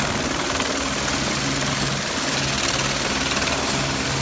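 Airbus AS350 A-Star tour helicopter running close by as it hovers low and settles onto the pad: a loud, steady drone of turbine and rotor with an even blade chop.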